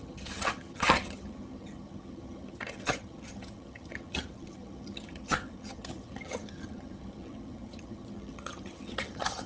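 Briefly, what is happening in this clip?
Clear glitter slime being handled, taken from its plastic tub and stretched: irregular sticky pops and clicks.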